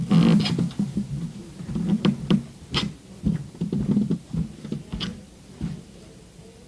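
Handling noise from paper diploma folders near a desk microphone: scattered rustles and several sharp knocks, the loudest a little after the start, fading out over the last couple of seconds.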